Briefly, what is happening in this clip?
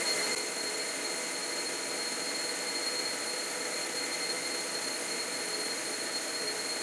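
Metal lathe running at speed while a boring bar takes a finishing cut inside a hub.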